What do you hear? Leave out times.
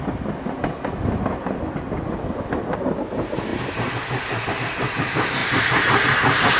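Passenger carriages roll past with a steady clicking of wheels over the rail joints.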